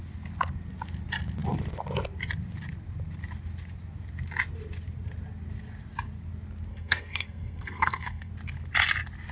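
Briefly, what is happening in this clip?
Kitchen scissors snipping crisp deep-fried tofu skin (yuba).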